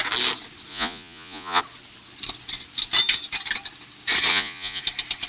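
Rotary-dial pay telephone being dialled: a short rasp as the dial is wound round, then a quick, even run of about ten clicks a second as it spins back. Before that, a burst of rustling and a few scattered knocks and clicks as the booth is entered and the phone handled.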